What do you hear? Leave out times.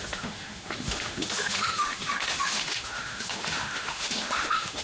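Farmyard sounds: chickens clucking now and then over the irregular rustling and crunching of calves pulling at and chewing hay at a trough.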